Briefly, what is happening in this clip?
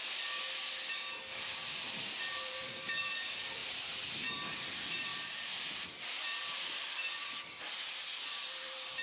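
Santa Fe 3751, a 4-8-4 steam locomotive, pulling away.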